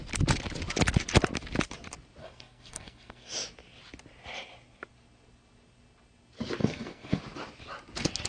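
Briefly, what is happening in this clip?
Handling noise from a handheld phone camera carried at a run while chasing a dog: bursts of rubbing, bumps and footsteps in three spells.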